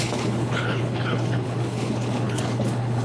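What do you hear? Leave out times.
Cabin noise inside a Tokaido Shinkansen car as it pulls along the platform and stops: a steady low hum.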